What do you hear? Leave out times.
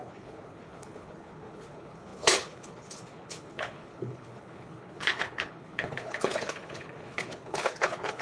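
Clear plastic packaging tray being handled and pulled from the box.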